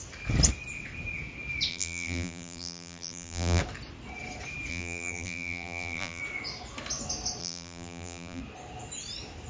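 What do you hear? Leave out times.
Wild songbirds calling.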